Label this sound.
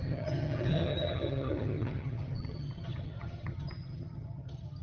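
volleyball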